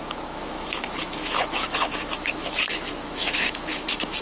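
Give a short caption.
Knife cutting and pulling neck meat from an elk carcass: faint, scattered wet clicks and crunches.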